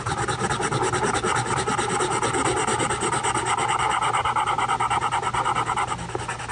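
6B soft graphite pencil shading on paper in quick back-and-forth strokes: a faint, rapid scratching.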